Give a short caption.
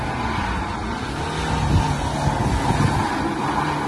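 BMW 330i (G20) turbocharged 2.0-litre four-cylinder engine revving hard while the car drifts.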